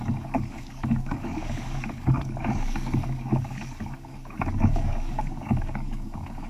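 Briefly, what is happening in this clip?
Water sloshing and slapping against a kayak hull, muffled, with wind buffeting the microphone; the noise swells and dips unevenly and is dotted with irregular small knocks.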